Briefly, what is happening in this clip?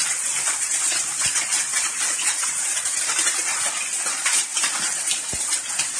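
A shower of small volcanic stones from the Soufrière eruption pelting the ground: a dense hiss of countless tiny impacts like heavy rain, with a couple of sharper knocks.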